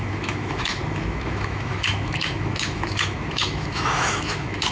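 Close-up mouth sounds of eating boiled octopus: a run of sharp, wet smacking clicks about every half second, with a soft slurp about four seconds in.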